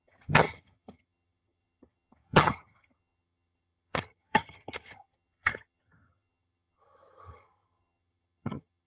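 A series of sharp cracks at irregular intervals: two loud ones about a half and two and a half seconds in, a quick cluster of smaller ones around five seconds, and a last one near the end.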